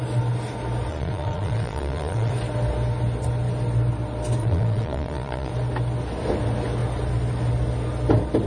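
Suzuki outboard motor running steadily on a fishing boat, a continuous low engine hum.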